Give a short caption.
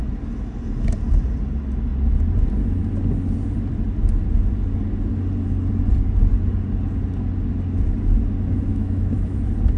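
Steady low rumble of a moving car's road and engine noise, heard from inside the cabin while driving at road speed.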